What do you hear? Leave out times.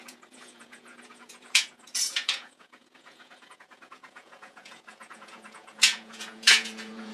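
A hand tool scraping and scratching across a flat sheet: a few short, loud rasping strokes, with quick faint scratching between them.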